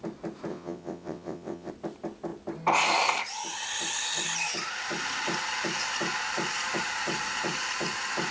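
KitchenAid KF8 super-automatic espresso machine frothing milk for a milk-first drink. A pump pulses about five times a second, then a short loud hiss about two and a half seconds in gives way to a steady hiss as frothed milk runs into the cups, with the pulsing going on more slowly underneath.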